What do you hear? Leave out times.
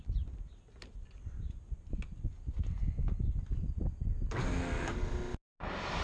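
Pressure washer jet spraying water onto the muddy steel body of a John Deere 675B skid steer.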